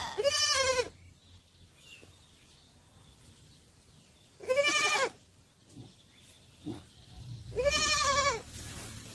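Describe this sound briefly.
Sheep and lambs bleating.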